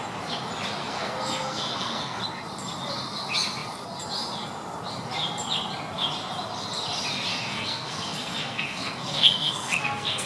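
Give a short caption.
Small birds chirping in short, repeated calls throughout, over a steady hiss of outdoor background noise.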